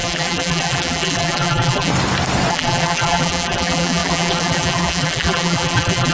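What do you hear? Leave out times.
Wood campfire crackling.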